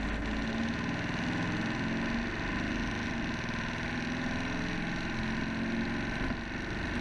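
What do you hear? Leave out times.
1965 Lincoln Continental's V8 running steadily under load on a drag-strip run, heard from outside on the car's trunk with heavy wind and road noise over it.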